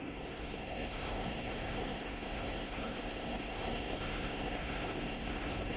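Heavy site machinery running: a steady noise with a high-pitched whine that comes in about half a second in and holds.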